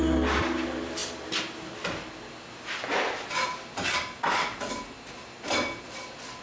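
Metal utensil clinking and knocking against pots and pans on a stovetop: a series of separate clinks, some with a short ring, the loudest about four and a half seconds in.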